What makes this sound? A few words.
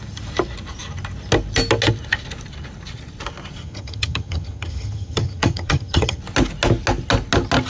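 blade tapping bamboo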